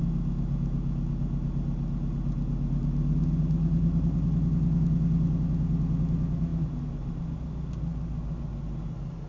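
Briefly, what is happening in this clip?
Supercharged Ford Lightning V8 idling steadily, heard from inside the cab.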